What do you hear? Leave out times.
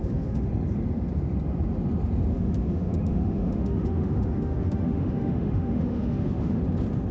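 Airbus A320's jet engines in reverse thrust during the landing rollout, a loud steady rumble heard from inside the cabin.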